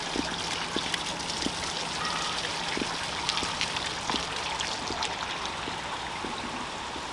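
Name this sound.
fountain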